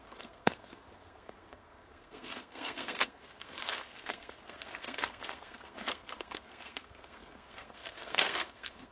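Packing tape and cardboard being slit and torn open on a long cardboard shipping box, in short irregular scrapes and rips. There is a sharp click under half a second in, and the loudest rip comes near the end.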